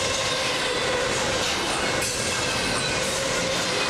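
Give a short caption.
Double-stack intermodal container cars of a freight train rolling past close by, loud and steady, with the wheels clacking and squealing in thin high tones that drift in pitch.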